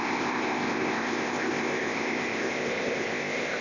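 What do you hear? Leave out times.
Shallow mountain stream rushing over rocky rapids.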